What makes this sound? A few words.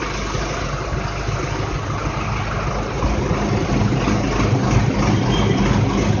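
tractor engine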